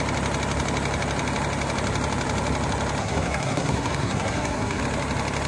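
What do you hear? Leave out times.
Tractor engine idling steadily.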